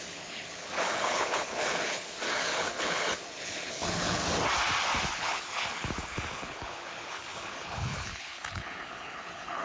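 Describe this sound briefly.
Pressure washer running with a steady hum while its water jet hisses against the cast-iron bed of a Seneca Falls lathe, the spray sound swelling and fading as the nozzle moves.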